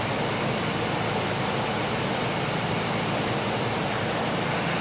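1989 Jeep Wrangler's carbureted engine running smoothly at a steady fast idle during cold-start warm-up, as its electric choke opens.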